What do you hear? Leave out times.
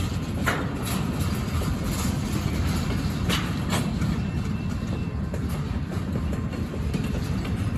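Empty intermodal well cars of a CSX freight train rolling past: a steady rumble of steel wheels on rail, broken by scattered clicks and clanks.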